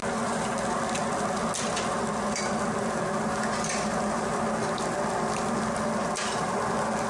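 Dosas sizzling on a flat-top griddle over a steady low hum, with a few sharp taps as eggs are cracked onto a dosa, the loudest near the end.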